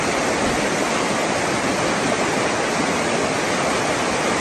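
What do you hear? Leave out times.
Rushing mountain stream tumbling over rocks, a steady loud rush of water.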